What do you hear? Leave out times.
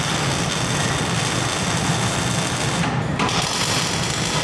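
Wire-feed (MIG) welder arc running steadily while tack-welding a square-tubing frame.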